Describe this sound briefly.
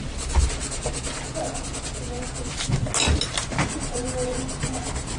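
Coloured pencil scratching faintly on paper as a page is coloured in.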